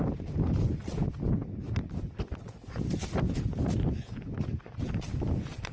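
Running footsteps on grass and earth: a quick, uneven run of dull thuds about two a second, with the phone microphone knocked about by the running.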